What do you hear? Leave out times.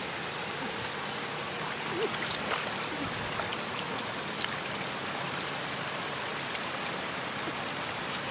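Shallow floodwater running across a road, a steady splashing hiss, with scattered small splashes and knocks from catfish thrashing in the water and hands grabbing at them.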